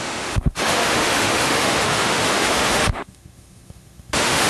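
Loud, even hiss of video static from a VCR playing past a gap in the VHS recording. It breaks off with a low thump about half a second in and again about three seconds in, falls quiet for about a second, and then comes back near the end.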